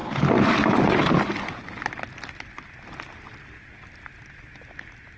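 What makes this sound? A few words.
plastic bag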